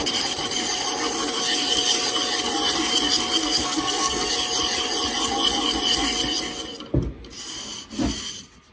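A narrow strip of sandpaper pulled back and forth, shoeshine-style, through the carved twist of an apple burl goblet stem, making a steady scratchy rasping. The rasping stops about six and a half seconds in, followed by two light knocks.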